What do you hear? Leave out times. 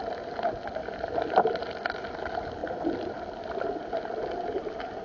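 Underwater sound from a submerged camera: muffled gurgling and sloshing water over a steady mechanical hum, with scattered small clicks and a few louder swells.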